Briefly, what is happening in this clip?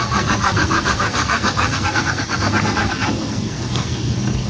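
Pencil rubbing on paper in rapid back-and-forth shading strokes.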